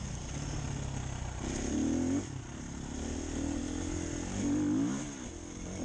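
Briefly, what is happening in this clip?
Dirt bike engine heard close from the rider's helmet, revving up and dropping off again and again as the throttle is opened and closed and the gears are shifted, with a rising and falling pitch throughout.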